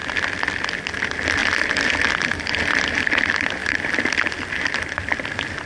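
Heavy rain, its drops striking the camera in many sharp, irregular ticks over a steady hiss.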